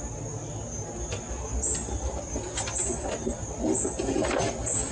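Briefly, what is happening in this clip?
Awning fabric rustling and crinkling faintly in scattered bursts as it is slowly fed into the awning rail.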